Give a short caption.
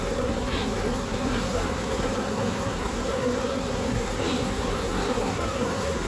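A crowd of honeybees buzzing in a steady hum as they fly around an opened, smoked hive, with a few faint clicks here and there.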